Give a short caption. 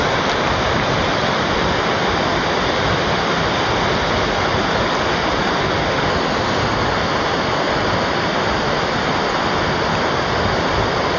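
Steady wind noise rushing over the microphone.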